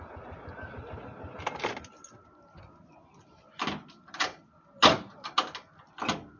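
A bajaj's small engine running with a fast, even beat, then cutting out about one and a half seconds in. A string of sharp knocks and clacks follows as the three-wheeler's metal door panel and fittings are handled.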